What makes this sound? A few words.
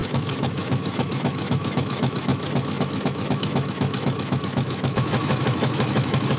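sewing machine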